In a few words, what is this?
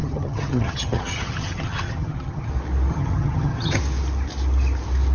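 soil handling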